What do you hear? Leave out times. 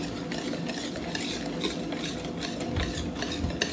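Wire whisk stirring a chunky pudding mixture in a mixing bowl, with a rapid run of light clicks and scrapes of the whisk against the bowl.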